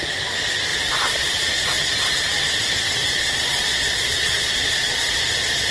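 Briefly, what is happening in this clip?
Steady, high, shrill insect chorus from the forest canopy.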